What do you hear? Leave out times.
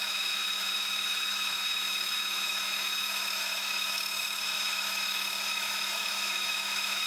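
End mill on a milling machine cutting the wall of a gunmetal boiler-dome casting: a steady, ringing machining whine. Its pitch changes at cuts in the footage.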